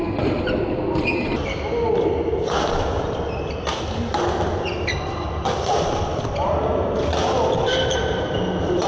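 Badminton rally: rackets smacking a shuttlecock about seven times, a sharp crack every second or two, with brief squeaks of court shoes between hits and voices in the hall.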